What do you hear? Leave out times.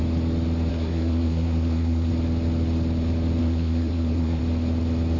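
Piper PA-28's four-cylinder Lycoming engine and propeller droning steadily in cruise flight, heard inside the cabin: a loud, even low hum with a higher steady tone over it and rushing air noise.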